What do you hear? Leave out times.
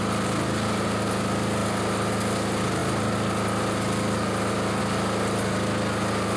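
Multi-purpose chopper/shredder machine running steadily as fibrous material is fed into its hopper: a continuous motor hum with a higher whir over the dense noise of the material being shredded.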